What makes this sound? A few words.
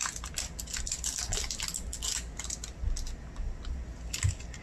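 packaging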